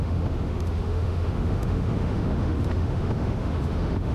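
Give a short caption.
1948 Ercoupe 415-E's Continental O-200 four-cylinder engine running at takeoff power, a steady low drone with wind rush over it.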